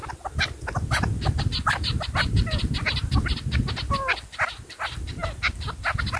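Decoy chukar partridges calling from their cages: a rapid, continuous run of short, sharp clucking notes, several a second, with wind rumbling on the microphone.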